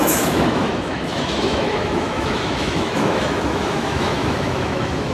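London Underground tube train running into a station platform: a steady rumble of wheels on the rails.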